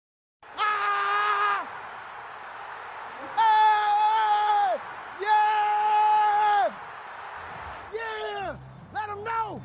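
A man shouting a long, drawn-out 'yes!' in celebration, held three times for a second or more each after a brief silent gap, then two shorter shouts that drop in pitch near the end.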